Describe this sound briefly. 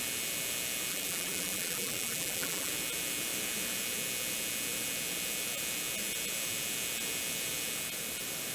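Steady faint hiss with a light hum and no distinct events: a recording's background noise floor.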